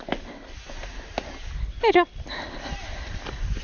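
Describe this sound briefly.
Mountain bike descending a dirt downhill track, heard from the rider's own camera: tyre rumble, chain and suspension rattle and wind on the microphone.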